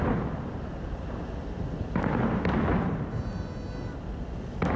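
Aerial firework shells bursting overhead: four booms, two of them close together in the middle, each trailing off in a rumbling echo.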